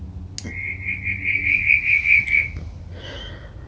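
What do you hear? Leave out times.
Cricket chirping.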